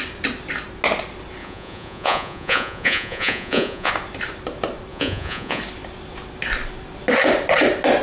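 A metal fork scraping and clinking against a bowl as thin batter is scraped out of it: a string of short scrapes and taps, loudest in a cluster near the end.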